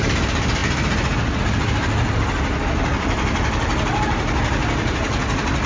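Steady low rumble of large river ferries' engines running, with water churning between the hulls.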